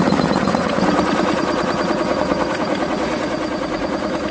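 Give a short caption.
DOIT DT1201 single-head 12-needle computerized cap embroidery machine stitching a design onto a cap.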